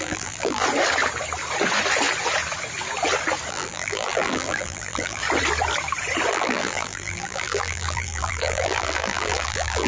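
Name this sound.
wading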